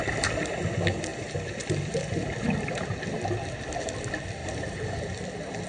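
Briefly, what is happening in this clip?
Underwater scuba breathing.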